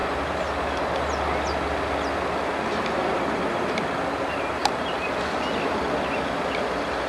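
Pair of BNSF GE diesel locomotives running slowly, leading a loaded coal train, with a steady low engine drone and the rumble of the train on the rails. A single sharp click comes about four and a half seconds in.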